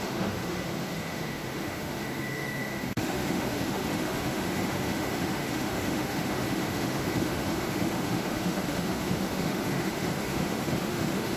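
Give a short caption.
Komori Lithrone L432 four-colour offset printing press running: a loud, steady mechanical clatter with a low hum and a thin high whine.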